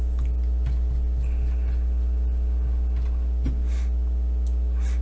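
Steady low electrical hum with a ladder of evenly spaced overtones, with a few faint clicks scattered through it.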